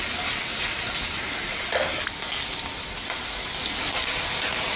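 Bacon, onion and broccoli sizzling in a frying pan while being stirred, with a few sharp clicks about halfway through.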